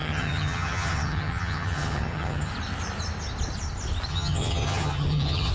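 Outdoor ambience: a steady low background with faint birds chirping, including a quick run of short high chirps about halfway through. A few soft low thumps near the end.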